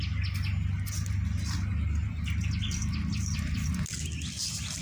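Small birds chirping in quick, repeated short notes, over a steady low hum.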